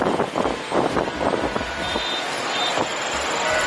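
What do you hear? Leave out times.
Busy city road traffic: a steady hum of engines and tyres with short car and motorbike horn toots throughout.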